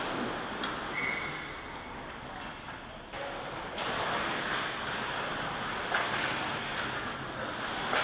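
Ice hockey rink sound: a steady scraping hiss of skate blades on the ice, growing louder about halfway through as players skate toward the net. A few sharp knocks of sticks or the puck are mixed in, one near the end.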